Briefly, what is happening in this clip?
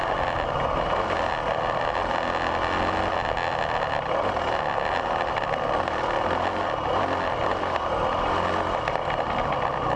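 Dirt bike engine running steadily on the move along a trail, its revs wavering a little, heard close up from the bike carrying the camera.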